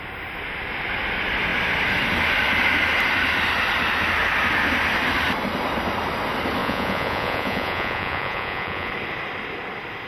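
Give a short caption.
Electric commuter train running on the track.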